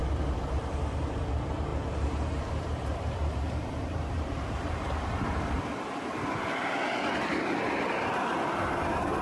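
Chevrolet Silverado pickup's engine idling, growing louder near the end as the open engine bay is approached.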